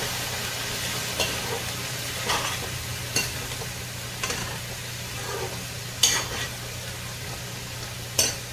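A metal spatula stirring food in a black kadai, striking and scraping the pan about seven times, with the loudest knocks near the end. A low sizzle of frying runs underneath.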